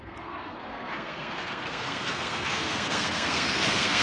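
Twin-engine business jet flying overhead, its jet engine noise swelling steadily louder, with a faint high whine sliding slightly down in pitch.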